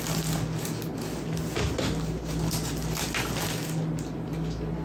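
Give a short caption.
Plastic packaging and wrapped pads rustling and crinkling as they are lifted out of a cardboard box.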